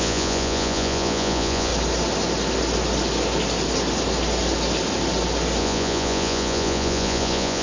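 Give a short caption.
Flood coolant gushing and splashing over a spinning steel workpiece on a lathe as a carbide-shank boring bar cuts a bore, with a steady machine hum underneath.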